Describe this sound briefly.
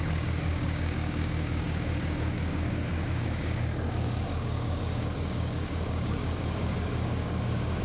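Tractor diesel engine running steadily while driving a tractor-mounted combine harvester, with a low, even beat.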